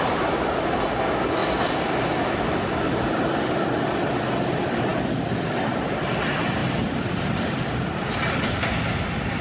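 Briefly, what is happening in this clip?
R68 subway train running on the rails.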